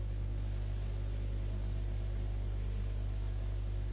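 Steady electrical hum and buzz with an even hiss, unchanging throughout: mains hum in the audio chain.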